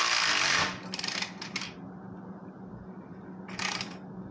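Cordless electric ratchet running for under a second, then a few short blips as it snugs down a muffler clamp bolt, with one more brief burst near the end.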